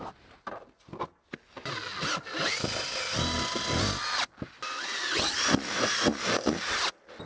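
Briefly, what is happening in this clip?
Cordless drill running in short bursts as it drills holes through a plastic canopy panel, with pauses between runs.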